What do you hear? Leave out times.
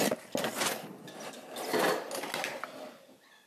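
Phone handling noise.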